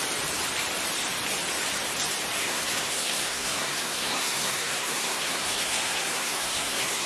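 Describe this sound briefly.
Steady rain, an even hiss with a few faint drop ticks scattered through it.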